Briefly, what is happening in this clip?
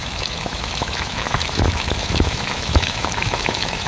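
Fish pieces deep-frying in a pan of hot oil: a steady sizzle with scattered sharp pops and crackles.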